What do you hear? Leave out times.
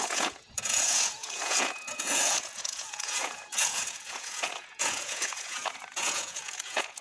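Steel shovel scraping into a heap of crushed stone and scooping it into a steel pan, the stones crunching and rattling in a series of short scrapes.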